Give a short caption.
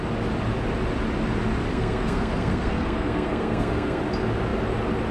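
Rows of refrigerated shipping containers' (reefers') refrigeration units running together: a loud, steady mechanical hum of compressors and condenser fans, with several steady tones over the whir.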